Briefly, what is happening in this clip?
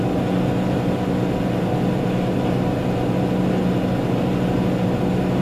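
Steady low hum with an even hiss: room tone, unchanging throughout.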